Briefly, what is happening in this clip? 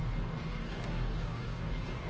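Steady low hum with a thin, constant high whine from a running shop heater's fan.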